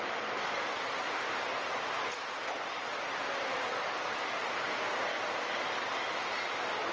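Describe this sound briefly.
Small collet-chuck turret lathe running under power.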